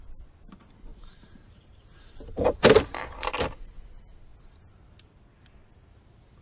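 Hand tools and small metal parts being handled: rustling, then a clatter of several knocks about two seconds in, and a single sharp click near the end.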